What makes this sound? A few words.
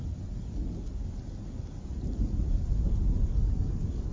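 thunder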